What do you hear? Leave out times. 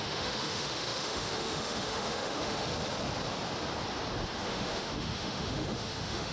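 Storm-driven sea: waves breaking and rushing.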